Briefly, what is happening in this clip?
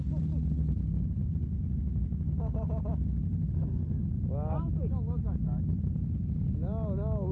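Can-Am Renegade XMR 1000R ATV's V-twin engine held at high revs, wheels spinning through deep mud.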